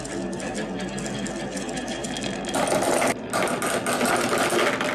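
Dozens of marbles rolling in a continuous stream along a wooden wavy marble-run track, a dense, rapid rattling clatter. About two and a half seconds in it grows louder and brighter as the marbles run down toward a clear plastic car at the end of the track, with a brief dip soon after.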